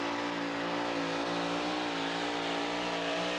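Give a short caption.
Two-wheel-drive pulling truck's engine running hard under load on a pull.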